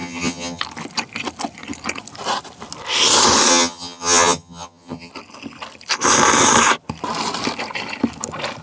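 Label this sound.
eating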